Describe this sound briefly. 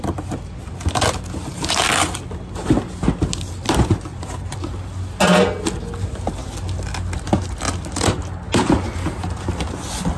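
Cardboard shipping box being cut and pulled open by hand, with scissors and packing tape: irregular rustling, scraping and tearing of cardboard and tape, broken by sharp knocks.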